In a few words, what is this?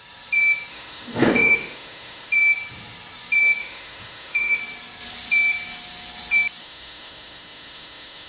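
autoclave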